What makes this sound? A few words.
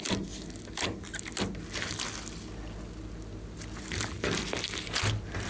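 slime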